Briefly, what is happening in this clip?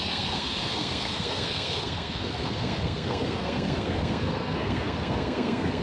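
Fast-flowing floodwater rushing through streets.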